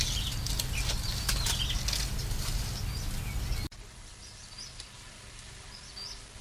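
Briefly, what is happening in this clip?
Dry grass and twigs rustling and snapping with sharp clicks as kindling is handled, over a low rumble.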